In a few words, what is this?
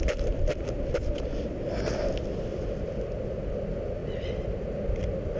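footsteps in snow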